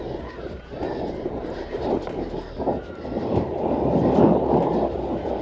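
Hardtail mountain e-bike riding over a rough stony limestone track, an uneven rumble of tyres and bike on the rocks that swells loudest a little past halfway.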